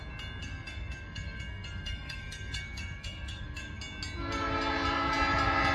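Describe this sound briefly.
Diesel freight locomotive's horn sounding in the distance as the train approaches.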